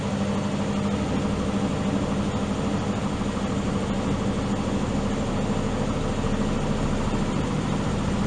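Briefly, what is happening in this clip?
Miele Supertronic W5000 front-loading washing machine spinning.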